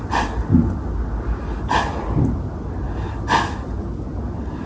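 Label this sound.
horse breathing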